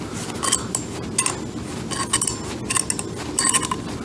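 Bearing puller being turned by hand to draw the old motor bearing off a Hoover Elite armature shaft: an irregular run of small metallic clicks and ticks, several a second.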